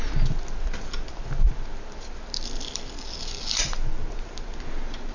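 Tape on soft plastic coin flips being cut and the flips pulled open: scattered clicks, crinkles and short scratchy strokes, the sharpest about three and a half seconds in.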